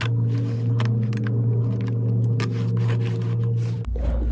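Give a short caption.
Light clicks of LEGO parts being handled over a low hum.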